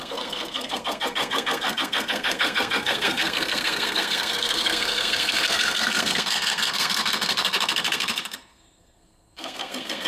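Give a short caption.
Wood lathe running with a tool cutting the spinning wood.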